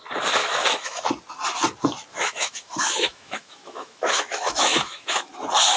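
Towel rubbing across a wooden scrap board in a run of irregular strokes, wiping the excess wood stain off test swatches.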